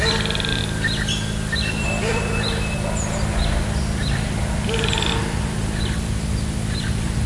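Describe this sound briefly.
Birds calling in the open.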